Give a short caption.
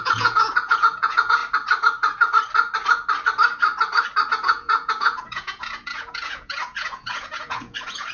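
Chukar partridges calling in long, rapid runs of clucking 'chuk' notes.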